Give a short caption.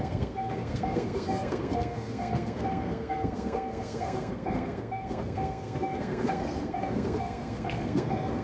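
JR West 227 series 'Red Wing' electric train passing close by, its wheels rumbling and clacking over the rail joints.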